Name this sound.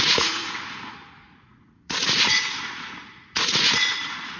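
rifle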